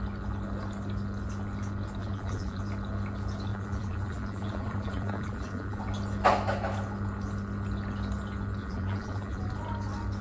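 Aquarium pump humming steadily with water trickling and dripping, and a single short knock about six and a half seconds in.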